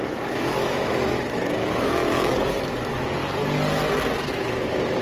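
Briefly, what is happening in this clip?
Several pickup trucks doing burnouts and donuts together, engines revving hard and rear tyres spinning on the asphalt, a continuous loud din that swells and dips.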